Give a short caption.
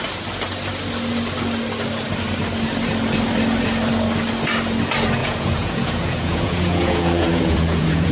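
An engine runs in the background.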